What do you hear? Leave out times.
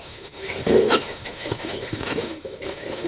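Metal cooking pot (sufuria) being scrubbed by hand with soil as the scouring agent: continuous, irregular gritty rubbing and scraping strokes against the metal.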